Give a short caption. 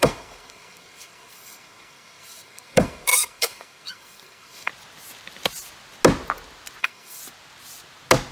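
Axe chopping into a green tree limb.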